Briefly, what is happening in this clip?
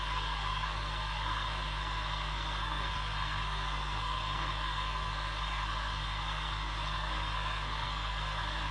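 Steady electrical or mechanical hum with hiss, unchanging throughout, holding a fixed set of tones from low to high.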